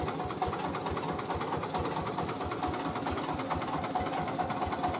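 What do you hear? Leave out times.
Mobile rice-milling machine's engine idling steadily, with a fast, even chatter.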